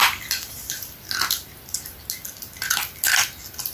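A small Chihuahua chewing dry kibble: faint, irregular crunches, the loudest a little past three seconds in.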